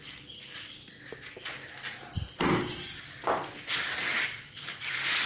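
A door being opened: a sharp knock about two and a half seconds in, then scraping and rustling.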